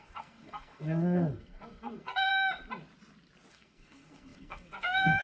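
Chickens calling: a short, high, clear call about two seconds in, and another near the end that slides steeply down in pitch.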